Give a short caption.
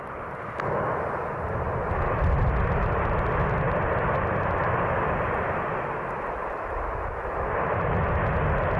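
Erupting vent of the 2021 Cumbre Vieja volcano on La Palma.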